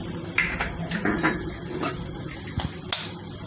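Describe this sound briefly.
Eggs being cracked into a nonstick kadai: a series of sharp taps and clinks against the pan.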